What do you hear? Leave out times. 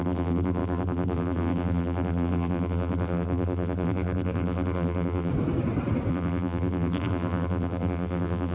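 Railway train running: a steady low rumble without a clear beat.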